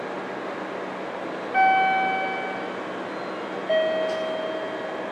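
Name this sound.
chime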